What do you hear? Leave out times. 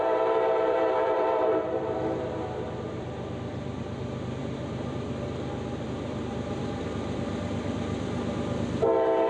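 CSX GE Evolution-series DC diesel locomotive's multi-chime air horn sounding a series of blasts.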